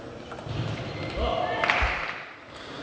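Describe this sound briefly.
Table tennis match sounds.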